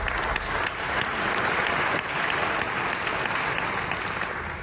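Concert audience applauding, with one pair of hands clapping close by in a steady beat of about three claps a second. The applause thins out near the end.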